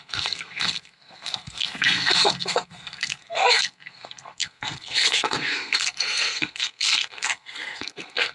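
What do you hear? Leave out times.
Close-miked eating sounds: a person chewing mouthfuls of rice with fried egg fritters and crisp fried bari, crunching and smacking in irregular bursts. Fingers mix the rice on the steel plate between bites.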